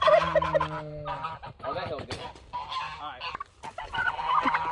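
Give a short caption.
Domestic turkey tom gobbling several times, in quick warbling bursts.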